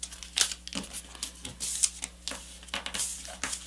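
Sheet of paper being folded and creased by hand into a paper airplane wing: faint rustling with several short, sharp crinkles as the fold is pressed flat, over a steady low hum.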